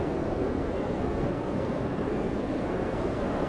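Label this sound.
ocean waves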